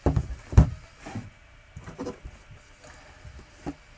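Sealed trading-card boxes being handled and set down on a table: several short knocks and thumps, the loudest about a second in and another sharp one near the end.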